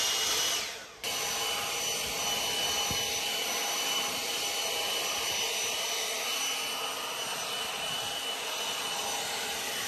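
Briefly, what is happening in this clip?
DeWalt cordless brushless leaf blower running flat out, a steady high whine over the rush of air.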